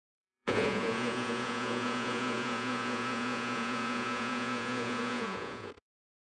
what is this
It is a sound that feels thunderous, at the beginning it is very strong but at the end it is perceived as it loses its power and turns off. Had to be activated by someone when turning on the mini blender.
Blender, food, juices, kitchen, mini-blender, shakes